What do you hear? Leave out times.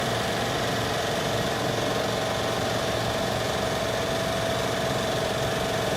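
Steady mechanical hum with a few fixed tones over an even hiss.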